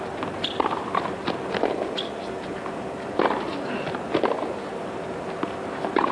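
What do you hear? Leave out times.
Tennis ball struck by rackets and bouncing on the court in a baseline rally.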